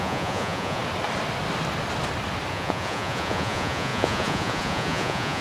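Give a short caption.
Rough ocean surf breaking on a beach.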